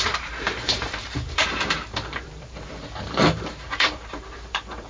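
Irregular clicks and knocks from a small homemade solenoid engine on a wooden base as it is put on 24 volts and handled by hand, its plunger clacking a few times without settling into a steady rhythm.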